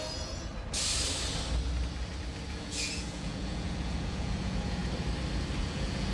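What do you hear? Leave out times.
Amtrak passenger train passing close by at speed: a steady rumble of steel wheels on the rails.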